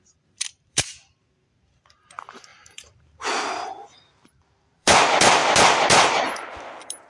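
Ruger Max 9 Pro 9mm micro-compact pistol: a couple of sharp handling clicks as the magazine is smacked home after a failure to feed, then four quick shots about a third of a second apart, each ringing out and fading.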